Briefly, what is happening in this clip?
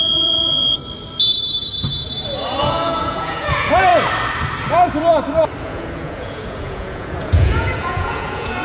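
Basketball game sounds on a hardwood court.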